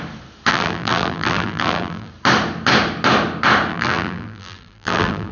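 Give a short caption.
A large ceramic floor tile being struck again and again as it is bedded into the mortar beneath.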